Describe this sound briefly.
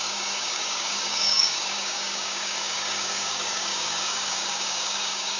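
End mill cutting an aluminium block on a CNC vertical machining center: a steady high-pitched cutting hiss and whine.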